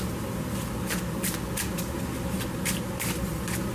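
Tarot cards being shuffled by hand: a string of light, irregular snaps and clicks, about two or three a second, over a steady low hum.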